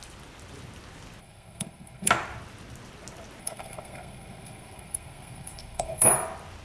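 A short knock about one and a half seconds in, then a sharp clink with a brief high ring as a small rusty metal part drops into an empty glass jar.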